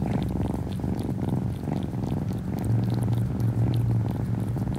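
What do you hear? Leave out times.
Brown tabby kitten purring steadily while being stroked on the belly.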